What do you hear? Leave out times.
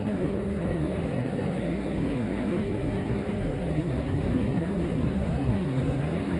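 Yamaha R1 sportbike's inline-four engine running at a steady cruise under heavy wind and road noise from riding at speed. Its pitch dips gently and rises again, with no hard revving.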